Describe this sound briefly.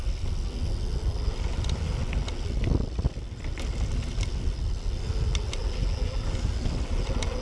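Yeti SB6 mountain bike riding fast down a packed-dirt jump trail: tyres rolling on dirt and the bike rattling, with wind rushing over the camera microphone. The noise dips briefly several times.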